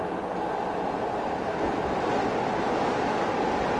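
Sheffield Supertram tram running along its track, a steady rumble of wheels and drive heard from inside the driver's cab. It gets a little louder about two seconds in.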